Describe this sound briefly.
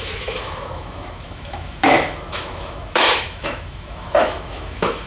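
A soft hiss.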